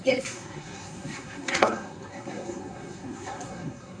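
Classroom room sound: a brief spoken "yes" at the start, then a low murmur of the room with one sharp tap or knock a little under two seconds in.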